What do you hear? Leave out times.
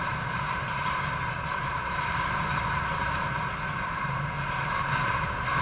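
Steady background rumble with a constant hum.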